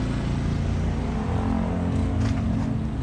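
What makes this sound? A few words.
vehicle engine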